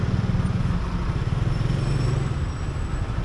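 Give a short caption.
Motorcycle riding through city traffic: a steady, low engine and road rumble.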